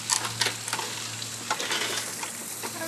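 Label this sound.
ambient noise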